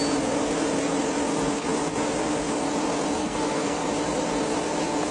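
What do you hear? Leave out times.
Steady mechanical drone of a plastic blow-moulding machine running, with a constant hum in it.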